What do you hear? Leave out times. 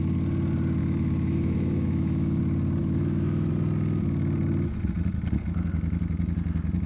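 Ducati Panigale V4 motorcycle's V4 engine running steadily at low speed.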